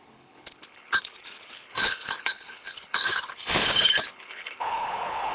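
A run of sharp clinking and clattering with bright ringing, loudest around the middle, for about three and a half seconds. It stops, and shortly before the end a melting furnace's burner starts running with a steady hum.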